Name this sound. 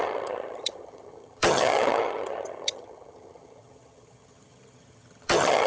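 pistol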